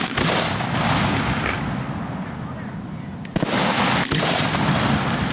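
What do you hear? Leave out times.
Fireworks going off in rapid volleys at close range.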